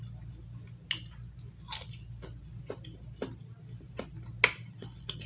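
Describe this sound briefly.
A man chewing and eating close to the microphone: wet mouth sounds with many irregular sharp clicks and smacks, over a low steady hum.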